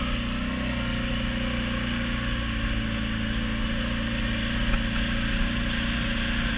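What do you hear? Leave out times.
ATV engine running steadily under way.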